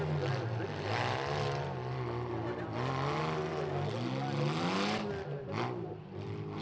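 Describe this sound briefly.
Engines of several demolition derby cars revving up and down again and again.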